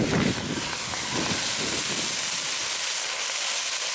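Agathi leaves, shallots and dried red chillies sizzling in a hot clay pot, a steady steamy hiss that grows louder over the first couple of seconds as they are stirred.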